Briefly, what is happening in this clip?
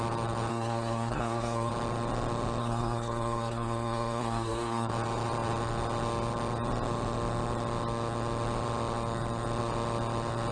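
Electric motor and propeller of an RC plane, heard from a camera on board, running at steady throttle: a steady hum with a stack of whining overtones over a hiss of passing air.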